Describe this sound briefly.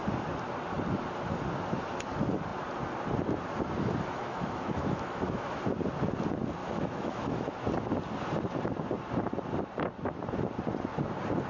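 Wind buffeting the camera's microphone, a loud, uneven rumble that rises and falls in gusts.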